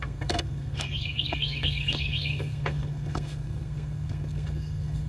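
A bird calling a quick run of about seven chirps about a second in, over a steady low hum and scattered light clicks.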